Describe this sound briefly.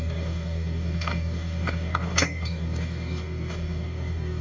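Engine of the hydraulic power supply running the Pipe Ram directional drill steadily.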